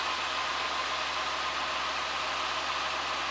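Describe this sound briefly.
Diesel railcar idling while it stands at the platform: a steady, unchanging engine noise with a constant hiss.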